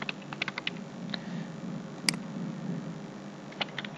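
Computer keyboard keystrokes and mouse clicks: a quick run of taps near the start, a single sharper click in the middle, and another short run of taps near the end, over a faint low hum.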